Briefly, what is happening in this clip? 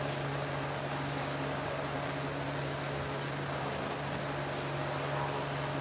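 A steady low hum with an even hiss, unchanging throughout: the room's background noise.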